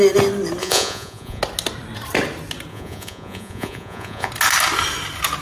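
A cordless drill briefly whirring down at the start, then scattered sharp clicks and knocks from a drill and other hand tools being handled on a rubber stable mat, with a cluster of clicks about four and a half seconds in and more near the end.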